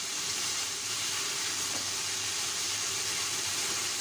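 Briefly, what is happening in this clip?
Beef slices and shiitake mushrooms sizzling steadily in a hot frying pan as they are stir-fried, with a wooden spatula stirring and scraping through them.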